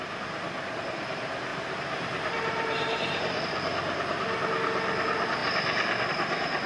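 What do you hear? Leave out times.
ALCo WDM 3D diesel locomotive (16-cylinder ALCO 251 engine) with its engine chugging rhythmically as it hauls a passenger train, growing louder as it approaches.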